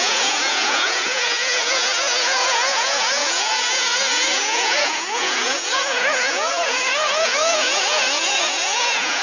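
Several 1/8-scale nitro off-road RC buggies racing, their small two-stroke glow engines revving up and down in overlapping whines that keep rising and falling as they accelerate and brake.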